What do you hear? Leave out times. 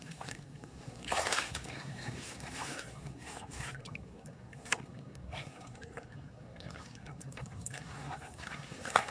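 Water lapping and sloshing against the hull of a small outrigger boat, with a few louder splashes.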